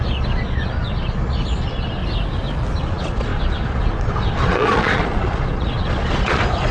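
Birds chirping faintly in the background of an otherwise quiet room, with two brief soft sounds about four and a half and six seconds in.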